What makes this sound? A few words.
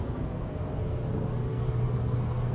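ventilation fan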